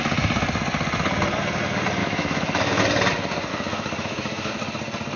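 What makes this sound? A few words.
mini bike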